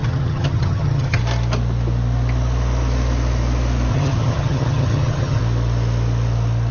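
Heavy machine engine running steadily at a constant speed, with a few light clicks about a second in.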